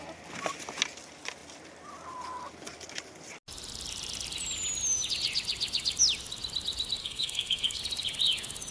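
Backyard hens pecking, a few clicking pecks and a short hen call. After a sudden cut, wild songbirds sing: a falling whistle and fast runs of high trilled notes.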